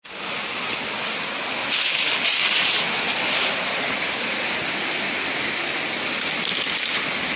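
Steady rush of a shallow mountain stream, with crackling of dry fallen leaves underfoot about two seconds in and again near the end.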